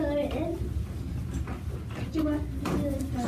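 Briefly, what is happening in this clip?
Children's voices talking indistinctly, with a few light clicks and knocks scattered through.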